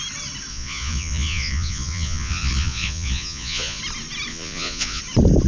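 Many small birds chirping and calling at once, in short rising and falling notes. A low rumble joins about a second in and grows louder near the end.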